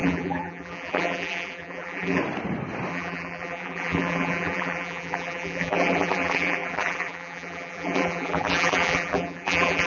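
Firecrackers going off on the road: a quick run of sharp cracks starts about five and a half seconds in and grows denser near the end.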